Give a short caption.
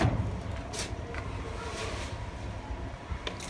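Water poured and splashed from a small plastic jug over a plastic ride-on toy car, with scattered low knocks of plastic being handled.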